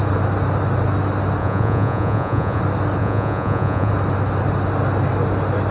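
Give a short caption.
Steady drone of an ATR 42-500's twin Pratt & Whitney PW127 turboprop engines and propellers, heard from inside the cockpit. It is a constant low hum under an even rushing noise, with no change in power.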